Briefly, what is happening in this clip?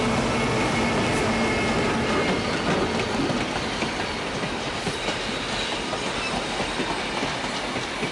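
Victorian Railways T-class diesel locomotive approaching on an upgrade.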